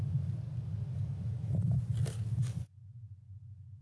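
Low, steady room hum on a lecture microphone, with a few faint knocks about two seconds in. About three seconds in the sound cuts off suddenly to a much quieter hum.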